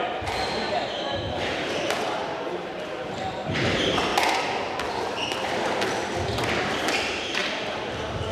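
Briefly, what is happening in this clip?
Squash rally: the ball cracking off rackets and the court walls in a run of sharp hits, with shoes squeaking on the wooden court floor in a large, echoing hall.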